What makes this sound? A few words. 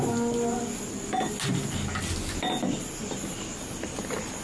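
firewood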